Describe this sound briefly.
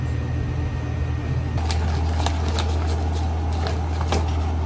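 Steady low hum of room noise.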